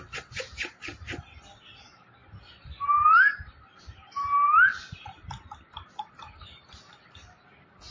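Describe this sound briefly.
A person whistling short rising notes, five upward glides, to a ringneck parakeet.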